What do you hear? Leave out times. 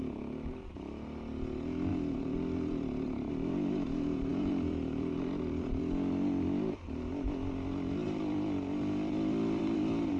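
2017 Yamaha WR250F's single-cylinder four-stroke engine running under the rider, its revs rising and falling with the throttle as the dirt bike rides a rough trail.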